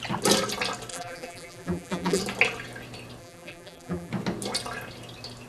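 Melted soy wax running from a wax melter's tap into a metal pouring pitcher cuts off suddenly about a third of half a second in. It is followed by a few faint drips and small clinks into the pitcher.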